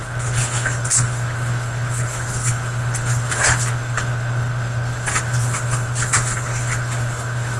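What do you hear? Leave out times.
Steady low hum with a faint high whine, under scattered faint clicks and rustles.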